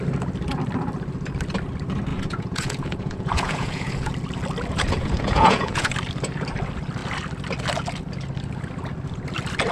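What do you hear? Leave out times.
Motor of an outrigger fishing boat running steadily with a low, even hum, and a few sharp knocks against the hull.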